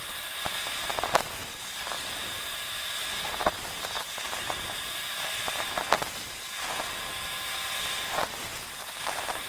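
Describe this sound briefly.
Automatic bore welder's welding arc crackling steadily as the torch rotates inside a worn link bore, with frequent sharp pops of spatter. It is laying a single build-up pass after a light clean-up cut, so the bore can be machined back to size.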